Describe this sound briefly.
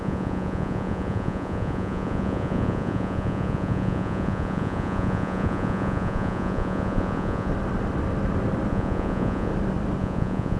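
Yamaha MT-15's 155 cc single-cylinder engine running steadily in sixth gear at highway cruising speed, with no revving or gear changes, under a steady rush of wind and road noise.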